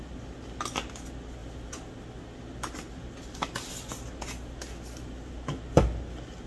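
Plastic spice jars handled over a glass mixing bowl: shaken, picked up and put down, giving scattered light clicks and taps, with one louder knock about five and a half seconds in.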